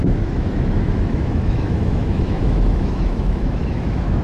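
Steady low rumble of wind on the microphone of a moving mountain bike, with one short sharp knock just after the start.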